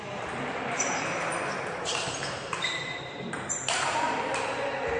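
A table tennis rally: the ball clicking sharply off the bats and the table every half second to a second, some hits with a short ringing ping. Voices murmur in the hall behind.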